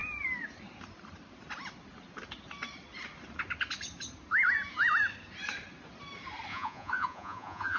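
Superb lyrebird calling in mimicry: a rising whistle, then a run of sharp clicks, a pair of quick arched whistled notes about halfway, and more short whistles and clicks near the end.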